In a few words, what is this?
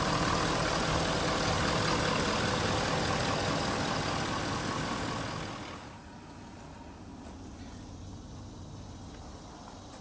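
diesel engine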